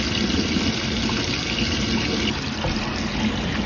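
Tap water running onto grapes in a colander, a steady splashing rush, with one small click near the end.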